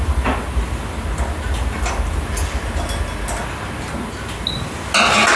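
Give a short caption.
Small irregular metallic clicks of a screwdriver and loose brass parts being worked free from a skeleton clock movement.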